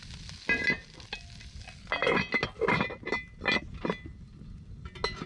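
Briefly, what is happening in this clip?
Diced Spam frying in vegetable oil in a cast iron Dutch oven: a steady sizzle, broken by the knocks and scrapes of a utensil stirring against the pot.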